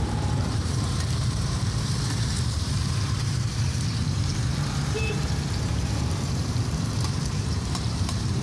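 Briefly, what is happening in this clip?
Cubes of rice-flour cake (bột chiên) frying in oil on a large flat pan, with a steady sizzle as a metal spatula turns them.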